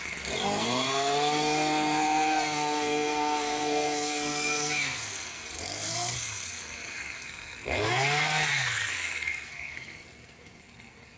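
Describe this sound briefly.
Small petrol engine of a hedge trimmer revving in about five bursts, its pitch climbing, holding and dropping back with each squeeze of the throttle, and settling to a low idle between them, as the bushes are cut.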